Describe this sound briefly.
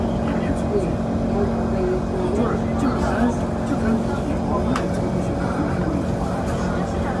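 Steady hum inside an SMRT C151 train car, holding several constant tones throughout, with passengers talking in the background.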